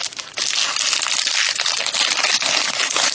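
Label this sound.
card pack wrapper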